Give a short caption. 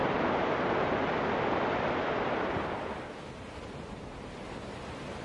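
Heavy rush of water discharging from a dam outlet, a steady noise with wind on the microphone.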